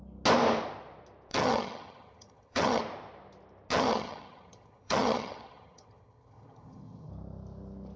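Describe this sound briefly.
A shot-timer beep.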